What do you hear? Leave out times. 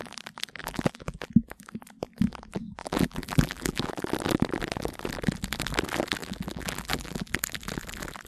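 Glue stick rubbed and dabbed directly on a plastic-wrapped microphone grille.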